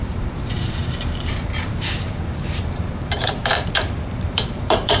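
Volcanic-stone molcajete and pestle grinding chile paste: faint at first, then a run of short scrapes and knocks of stone and spoon against the stone bowl in the last two seconds.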